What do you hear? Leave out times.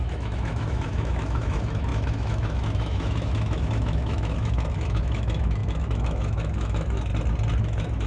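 Wind buffeting the microphone, a loud, steady low rumble from a 25 to 30 mph breeze.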